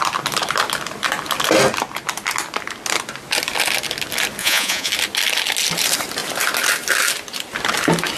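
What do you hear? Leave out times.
Parchment baking paper crinkling and rustling in irregular bursts as it is unfolded and peeled off a chocolate terrine.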